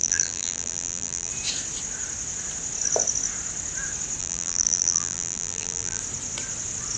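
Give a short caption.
Insects trilling steadily and high-pitched.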